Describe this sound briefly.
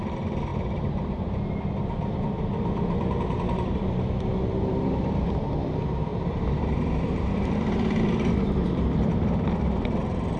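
Steady engine and traffic rumble.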